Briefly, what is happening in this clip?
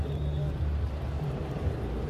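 Steady low motor rumble, with a faint high tone pulsing on and off above it.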